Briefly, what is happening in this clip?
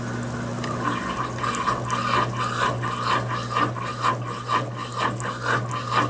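Consul 16 kg top-load washing machine in its spray rinse: water sprays onto the clothes over a steady low hum from the machine.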